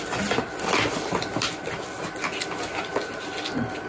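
Gloved hands kneading and handling sticky pop-up bait dough: soft rubbing and squishing with a few light clicks and taps, the sharpest about a second in.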